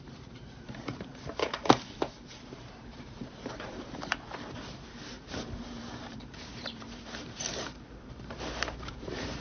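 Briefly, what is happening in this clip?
Canvas tote bag and fabric rustling and brushing as they are handled.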